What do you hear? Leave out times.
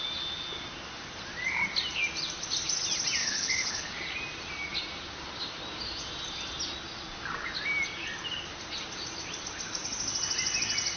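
Forest ambience with birdsong from a nature-sounds app: birds chirping and whistling over a steady background hiss.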